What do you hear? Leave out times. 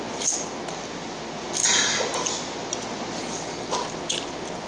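A person eating: chewing and other mouth sounds, with a few short clicks of utensils against a plate.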